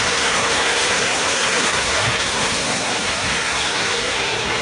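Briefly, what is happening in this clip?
MedSTAR medical helicopter flying directly overhead just after take-off, a steady turbine whine over the rotor noise.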